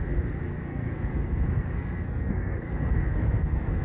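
Wind buffeting the microphone over the low rumble of a moving vehicle's engine and tyres on the road, steady and unbroken.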